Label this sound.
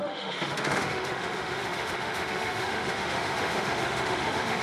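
tractor engine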